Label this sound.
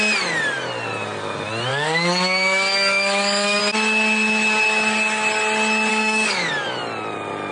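leaf blower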